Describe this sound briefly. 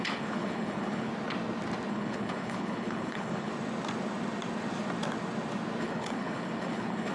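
Scissors snipping through a paper template.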